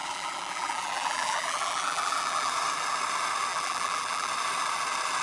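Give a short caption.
Handheld gas torch flame hissing steadily as it heats a foil cup of motor oil until the oil smokes and catches.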